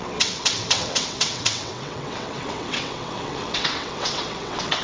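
A quick run of six sharp, light clicks at about four a second, followed by a few fainter scattered clicks.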